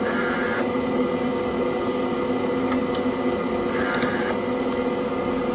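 TBK-288 phone screen separator running with a steady machine hum, joined by two brief higher whirs, just after the start and about four seconds in, and a few faint clicks around the three-second mark.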